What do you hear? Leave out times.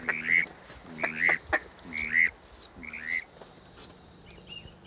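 Waterfowl calling: a series of about seven goose-like honks.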